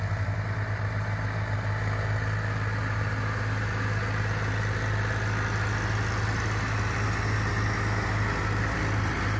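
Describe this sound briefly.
Diesel tractor engine running steadily, a low pulsing hum.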